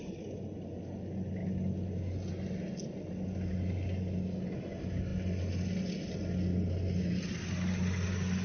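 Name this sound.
combine harvester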